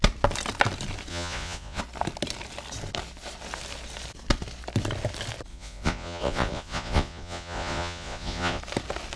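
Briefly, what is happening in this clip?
Reformed gym chalk pieces crunching and crumbling as hands squeeze and crush them into loose powder: a dense, irregular run of crisp crackles and crunches.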